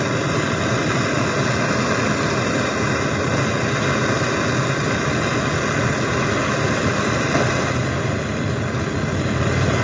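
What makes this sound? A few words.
gas torch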